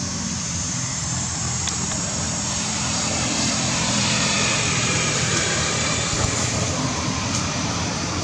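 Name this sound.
engine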